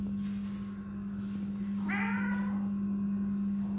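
A domestic cat meows once, a short call that rises and then falls in pitch, about halfway through. A steady low hum runs underneath.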